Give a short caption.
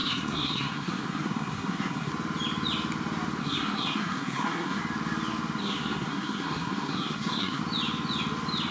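Birds chirping.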